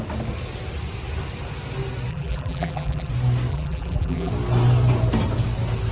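Steady low rumble of gas burners under a row of karahi woks, with a faint hiss of frying and a few metal clinks near the end.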